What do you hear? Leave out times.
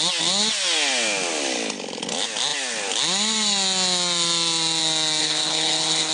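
Stihl MS 261 chainsaw with a modified muffler.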